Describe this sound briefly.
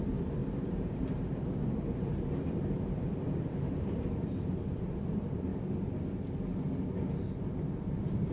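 Tokyo Metro 9000 series train running, heard from inside the car.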